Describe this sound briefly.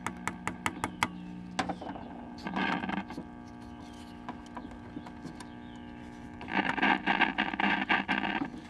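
Vintage tube AM radio humming steadily through its speaker, a hum that the restorer later puts down to an open filter capacitor.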